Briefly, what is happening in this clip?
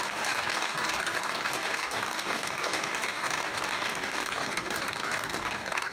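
Large audience applauding.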